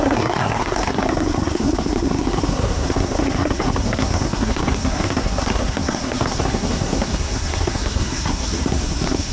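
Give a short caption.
Falcon 9 rocket roar arriving from a distance as a deep, continuous rumble.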